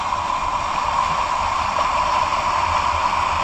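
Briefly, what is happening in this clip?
Fast river water rushing over rocks in rapids: a steady rushing noise that grows gradually louder.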